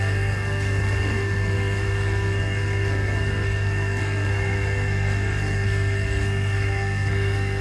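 Steady low electrical hum with a few faint, steady high tones over it, unchanging throughout.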